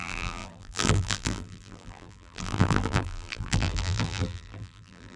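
Irregular knocks and clattering, with sharp thumps about one, two and a half and three and a half seconds in, over a low rumble.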